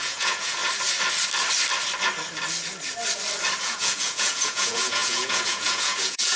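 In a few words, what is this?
woodworking hand tool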